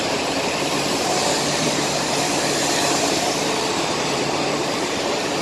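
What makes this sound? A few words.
RC toy car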